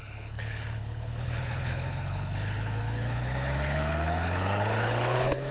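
A 1987 Kawasaki ZL1000's inline four-cylinder engine accelerating away from a stop. Its pitch rises steadily for about five seconds, then breaks off near the end.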